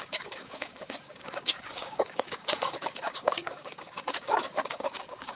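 Close-miked chewing and wet mouth sounds of someone eating roast chicken: a dense, irregular run of sharp clicks and smacks.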